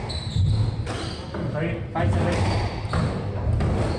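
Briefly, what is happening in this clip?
Squash ball being struck back and forth in a rally: sharp, irregular racket hits and wall impacts, echoing in the walled court.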